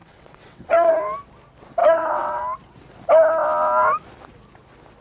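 A beagle baying: three drawn-out, howling bays, the first the shortest. It is the voice a scent hound gives when it is on a rabbit's trail.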